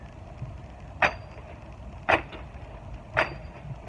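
Gerber Gator kukri machete chopping into shrub branches: three sharp chops about a second apart.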